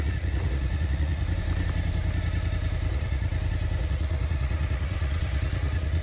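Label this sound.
motorcycle engine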